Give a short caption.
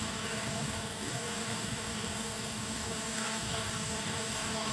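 Hubsan H501SS quadcopter flying: the steady buzzing whine of its four brushless motors and propellers.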